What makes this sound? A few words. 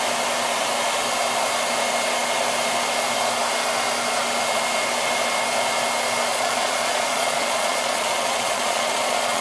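hair dryer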